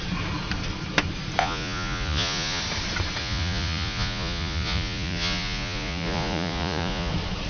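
Steady hiss and light sizzle from the open smoker as glazed salmon fillets are basted on the wire racks, with a couple of light clicks about half a second in and a brief louder hiss a little later.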